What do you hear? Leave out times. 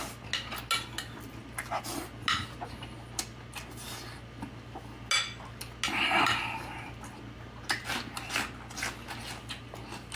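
Metal spoon clinking and scraping against a ceramic plate while scooping rice: irregular sharp clicks.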